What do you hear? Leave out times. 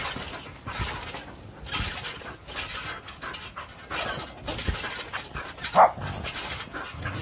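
Dog panting hard in a run of quick breaths while it jumps and plays.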